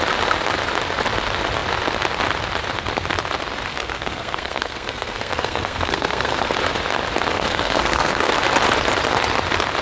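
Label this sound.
rain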